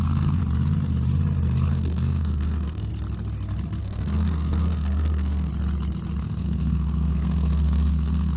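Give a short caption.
Monster truck engine running with a heavy low rumble that wavers in speed.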